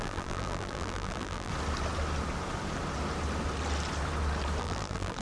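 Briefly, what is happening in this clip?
Water lapping and splashing softly against the shore stones over a steady low rumble with a faint hum.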